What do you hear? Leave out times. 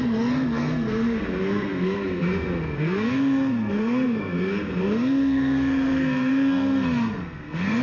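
Snowmobile engine revving up and down in quick throttle blips, with longer stretches held at high revs, as the sled is ridden through deep powder snow.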